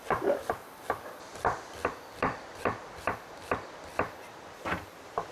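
Kitchen knife chopping vegetables on a cutting board: about a dozen sharp knocks at roughly two a second, stopping shortly before the end.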